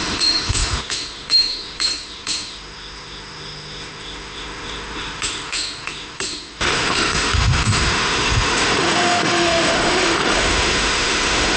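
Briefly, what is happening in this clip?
A hammer driving metal tent pegs into the ground to pitch a tent and its awning.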